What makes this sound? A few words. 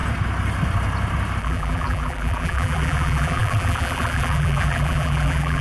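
truck engine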